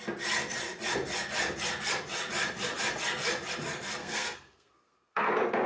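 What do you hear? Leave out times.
Hacksaw cutting through a cheap padlock's metal housing (which the owner takes for zinc) clamped in a vise.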